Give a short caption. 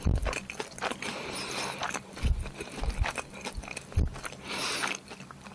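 Close-miked chewing of a pan-fried marine-worm pancake, with irregular wet mouth clicks and a few heavier low bumps of biting and chewing.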